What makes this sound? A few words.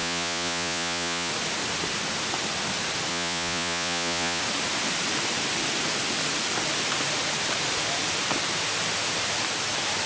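waterfall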